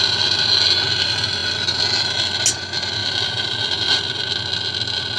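Handheld gas torch burning with a steady hiss while it heats the washing machine drum's centre hub to loosen it, with a sharp click about two and a half seconds in.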